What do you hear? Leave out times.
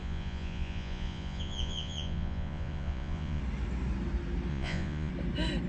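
Steady traffic rumble from a multi-lane road.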